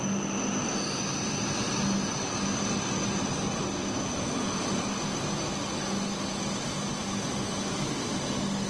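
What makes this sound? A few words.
bullet train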